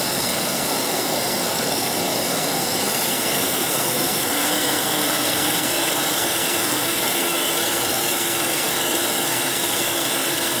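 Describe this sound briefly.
Vacuum cleaner running with its hose on a Lego turbine engine, the suction spinning the engine's plastic turbine.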